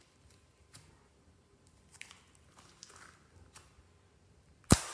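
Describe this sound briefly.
Hands squishing and kneading glossy slime, with sharp pops and crackles as trapped air pockets burst.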